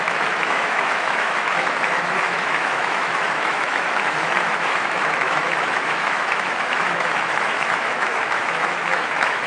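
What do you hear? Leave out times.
Audience applauding, a dense, steady clapping.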